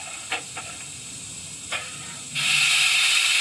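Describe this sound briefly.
Sound decoder of a model steam tank locomotive, playing through its small onboard speaker.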